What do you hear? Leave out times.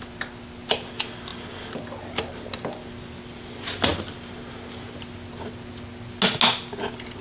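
Needle-nose pliers working at the timing viewport plug on a BMW R1100RT boxer engine, a stubborn plug: scattered sharp metallic clicks and scrapes of the jaws slipping and gripping.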